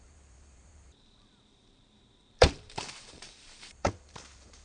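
A traditional bow shot: the string is loosed with a loud sharp slap about two and a half seconds in, followed by about a second of scattered clicks and rustles and a second sharp crack about a second and a half after the shot.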